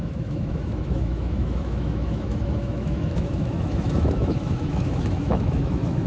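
Car engine and road noise heard from inside the cabin while driving: a steady low rumble.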